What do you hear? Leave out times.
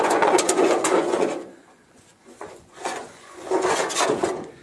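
VW T4 engine undertray being dragged out from under the van across asphalt: a long loud scrape, a knock.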